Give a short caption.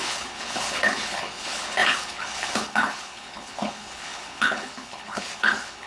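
A dog's muzzle working inside a stainless steel bowl.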